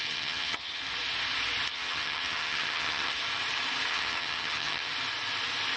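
Vegetables and tofu sizzling in a hot frying pan: a steady frying hiss that gets a little louder about half a second in.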